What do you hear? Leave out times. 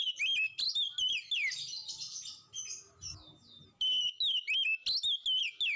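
Oriental magpie-robin (kacer) singing.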